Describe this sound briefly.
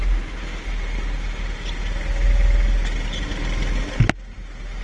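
Hire kart's Honda four-stroke engine running hard, with heavy low rumble and vibration on the onboard camera.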